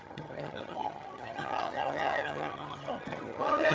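Voices shouting and calling out in the open air of a football pitch, several short calls rising and falling in pitch, with a single sharp thump near the end.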